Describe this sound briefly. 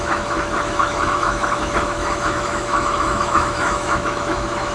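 Drill press spinning a sanding drum with a steady motor hum, while a briar pipe bowl is pressed against the drum, making a rough sanding sound that swells and eases as the wood is worked.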